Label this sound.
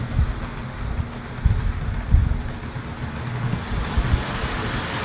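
model train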